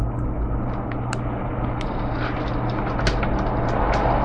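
A steady low hum with a few faint, light clicks from fingers handling a laptop keyboard's ribbon cable and its plastic connector latch.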